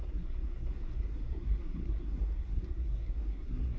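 Steady low rumble of a Boeing 737-800 taxiing, heard inside the cabin: its CFM56 engines running at low power and the airframe rolling over the concrete taxiway.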